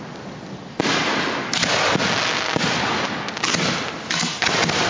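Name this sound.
fireworks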